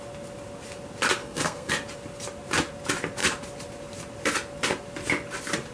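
A small deck of cards being shuffled by hand: a run of irregular sharp snaps and flicks that begins about a second in and stops just before the end, over a faint steady hum.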